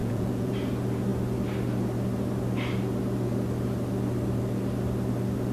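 Steady low hum with background hiss, and a few faint short hisses about one, two and three seconds in.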